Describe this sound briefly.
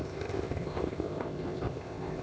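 Motorcycle engine running steadily at low speed, with street clatter around it.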